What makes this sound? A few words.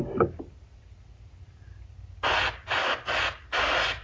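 airbrush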